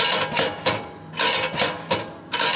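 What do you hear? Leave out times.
Lineman striking a spring-mounted padded blocking machine with his hands.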